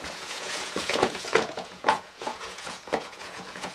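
Cardboard packaging rustling and scraping as a small box is worked open by hand, with several sharp clicks and knocks in the middle.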